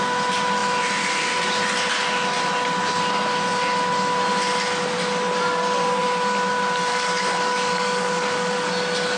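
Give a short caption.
Steady factory machine noise: a constant hum with a thin whine over a rushing hiss.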